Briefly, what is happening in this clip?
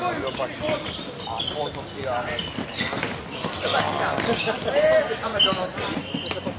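Floorball play: players calling out to one another over repeated sharp clacks of sticks and the plastic ball on the court.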